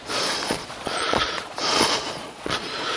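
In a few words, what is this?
breathing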